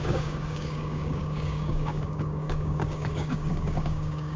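Steady low mechanical hum with a few faint knocks.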